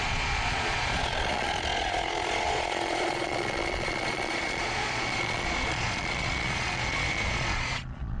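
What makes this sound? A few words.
power tool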